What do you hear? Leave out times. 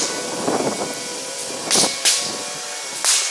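A person walking briskly over dry ground.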